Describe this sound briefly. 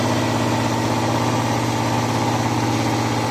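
National electric blender motor running steadily as it churns set cream (dahi) with water to separate butter.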